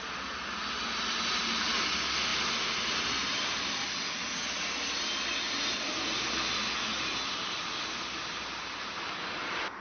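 Red DB regional multiple unit passing over the yard tracks: a steady rolling rail noise with a high hiss over it, loudest about one and a half to two and a half seconds in and easing slowly after. It cuts off suddenly near the end.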